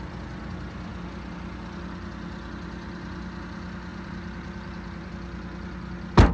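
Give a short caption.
Mitsubishi Minicab kei dump truck's engine idling steadily.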